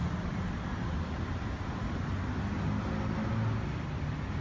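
Steady low rumble of city street traffic, with no single vehicle standing out.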